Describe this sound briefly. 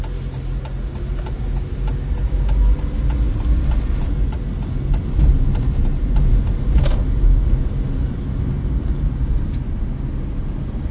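Car running, heard from inside the cabin.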